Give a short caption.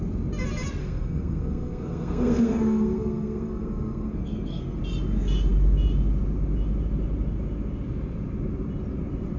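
Road traffic heard from a moving vehicle.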